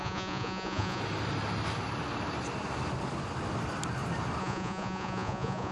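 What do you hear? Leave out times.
2013 Marcopolo Senior microbus on the move, engine and running noise steady and loud, with its brakes being applied as it slows.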